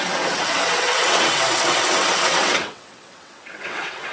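OO gauge model locomotives whirring along the track, their small electric motors and wheels running with a steady rattle. The running cuts off abruptly about two and a half seconds in and starts again about a second later.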